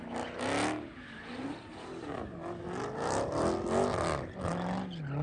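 Car doing donuts: its engine revs rise and fall several times while the rear tires screech and spin on the pavement.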